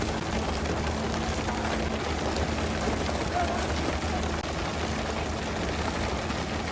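Fishing boat's engine running steadily with a low hum, under a constant hiss of splashing water churned up beside the hull.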